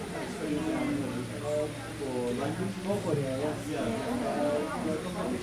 Ribniška ulica, Maribor, Slovenia - corners for one minute
one minute for this corner: Ribniška ulica 9
24 August 2012, 20:53